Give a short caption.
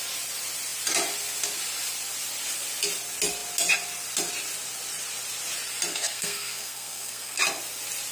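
Long slotted metal spatula scraping and clacking against a metal wok while stir-frying upland kangkong (water spinach), in irregular clusters of sharp, briefly ringing clicks.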